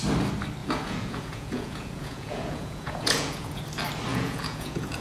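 Close-miked eating of a pan-fried dumpling: a sharp sound right at the start and a louder, noisier one about three seconds in as it is dipped and bitten, with small chewing clicks between. A low steady hum runs underneath.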